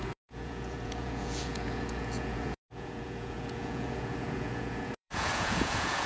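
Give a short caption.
Ambient sound chopped by hard cuts: a steady low hum in three short pieces.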